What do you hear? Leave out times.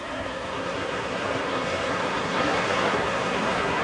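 Intercity coaches passing at speed on a highway.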